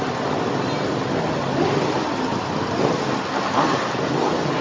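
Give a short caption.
Steady rush of wind and engine noise from a Kawasaki motorcycle under way, heard from a camera mounted on the bike.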